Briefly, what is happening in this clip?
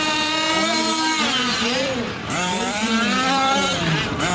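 Several 1/5-scale RC off-road trucks' small two-stroke engines racing, repeatedly revving up and dropping off, their notes overlapping.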